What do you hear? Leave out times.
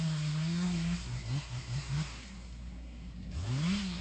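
Stihl chainsaw cutting at full throttle, its engine note dipping and rising as the chain bites into the wood.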